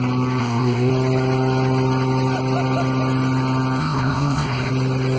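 Small propeller plane's engine running at high power: a steady, even drone with the rush of propeller blast over it.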